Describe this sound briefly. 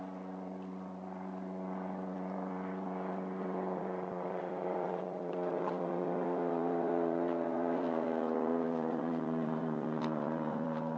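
Float plane flying over.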